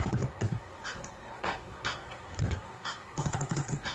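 Typing on a computer keyboard: slow, uneven keystrokes, with a quick run of keys at the start, a few single taps in the middle, and another quick cluster a little before the end.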